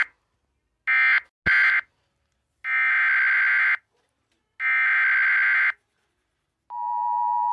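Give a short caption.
Emergency Alert System broadcast over a weather radio stream: a run of short screeching SAME data bursts of the alert header.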